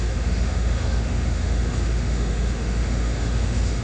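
Steady low rumbling background noise, with faint repeated chirps of crickets above it.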